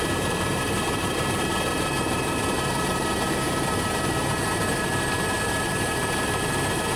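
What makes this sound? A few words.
helicopter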